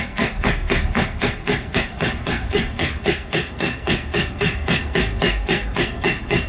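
A small claw hammer tapping the spine of a wood-carving knife (changkal), driving the blade into the board to cut a character's outline. The hammer strikes are sharp and evenly paced, about four a second.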